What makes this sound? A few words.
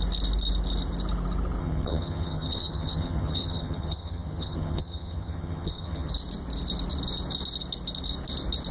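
insect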